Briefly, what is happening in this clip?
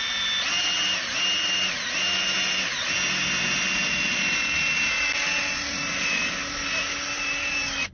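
An electric drill spinning a foam polishing pad against car paint, its motor whine shifting slightly in pitch as it works: the polishing stage of a paint correction.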